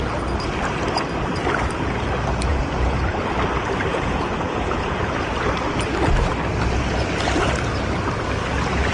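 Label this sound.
river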